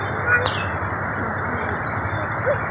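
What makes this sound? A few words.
bird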